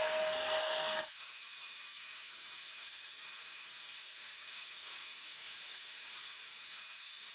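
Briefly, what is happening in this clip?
NymoLabs 710 W trim-router spindle on a CNC router running at speed with a steady whine while a V-bit engraves lettering into wood.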